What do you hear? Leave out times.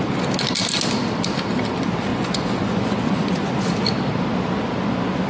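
A few light clicks and taps as the black internal breather is fitted into the centre of the camshaft gear.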